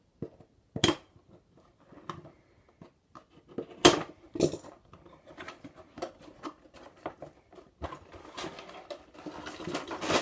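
Scissors snipping through the tape seals of a cardboard LEGO box, a few sharp snips, with smaller clicks and handling of the cardboard box. Near the end comes a rustling stretch as the plastic bags of parts are pulled out.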